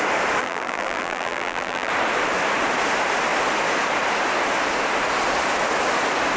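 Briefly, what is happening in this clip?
North Sea surf breaking and washing up a sandy beach in a steady roar of noise, with some wind.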